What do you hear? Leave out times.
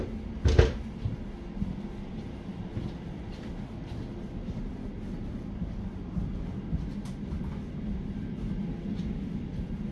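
Elizabeth line Class 345 electric train running: a steady rumble with a low hum.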